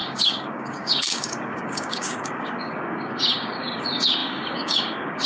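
Parrots in a tree calling with short, repeated chirps, about one or two a second, over a steady background noise. One sharper, louder call comes about a second in.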